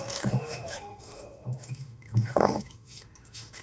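Ground spices being scraped with fingers out of a stone mortar into a plastic blender jar: dull knocks of the stone against the jar, the loudest just after the start and about two and a half seconds in, with scrapes and small clicks between. A faint drawn-out call sounds in the first second.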